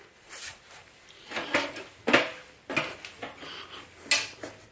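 A few short knocks and rustles, the loudest about two and a half seconds in.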